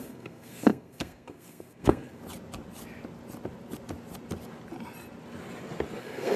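Hands kneading a ball of dough in a glass mixing bowl: a few soft knocks as the dough is pressed and turned against the glass, then a longer, louder rubbing noise near the end as the bowl is handled.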